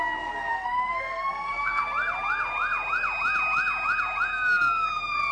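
Fire truck sirens sounding together: a slow wail gliding down and back up in pitch, joined from about one and a half seconds in by a fast yelping siren rising and falling about three times a second for a few seconds.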